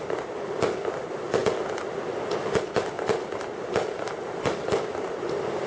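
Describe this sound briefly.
Fireworks.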